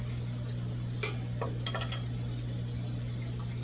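A steady low hum from running aquarium equipment, with water movement and a few light clicks about one to two seconds in.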